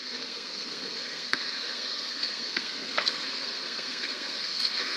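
Steady background hiss with a few faint, sharp clicks scattered through it, about one and a half and three seconds in.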